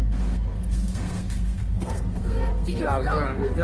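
Car engine running with a steady low rumble, heard from inside the cabin, with a few light knocks in the first two seconds. A voice starts speaking about three seconds in.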